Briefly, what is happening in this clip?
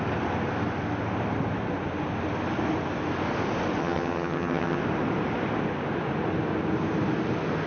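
Boeing 737-700's CFM56 turbofan engines running at taxi idle, a steady rushing jet noise with faint low hums under it.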